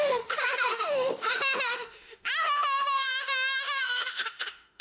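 Toddler laughing loudly, breaking into a long high-pitched squeal in the second half.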